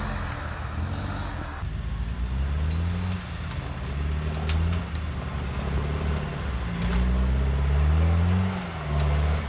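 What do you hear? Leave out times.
Off-road 4x4's engine revving up and down over and over, its pitch rising and falling with the throttle.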